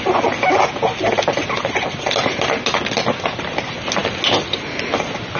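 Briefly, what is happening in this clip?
Puppies suckling at their mother: faint, irregular wet smacking and clicking sounds from their mouths as they nurse.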